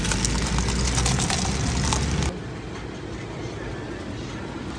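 Car cabin rumble with a rapid run of clicks and rattles from a plastic iced-coffee cup being handled close to the microphone; about two and a half seconds in it cuts off abruptly to a quieter, steady cabin hum.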